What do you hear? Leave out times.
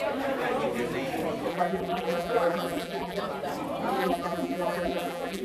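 Many people talking at once around dining tables: a steady babble of overlapping conversations in a large hard-floored hall, with no single voice standing out.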